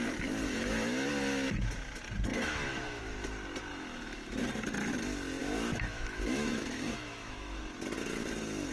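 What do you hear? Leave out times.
Dirt bike engine revving up and down as it is ridden over rough trail, the throttle opened and closed again and again. Heavy thumps stand out.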